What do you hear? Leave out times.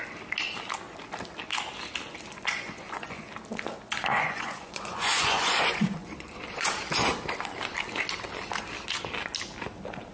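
Close-up eating of rice and vegetables: wet chewing and lip smacks with many sharp clicks.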